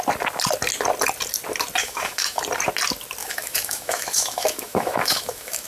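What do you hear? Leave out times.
Close-miked chewing of hamburger-shaped gummy candy: a steady stream of small clicks and smacks from the mouth, with a bite taken from the gummy along the way.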